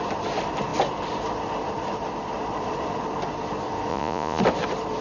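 Steady machinery hum inside a submarine's escape chamber, with a few short knocks, the loudest a double knock near the end.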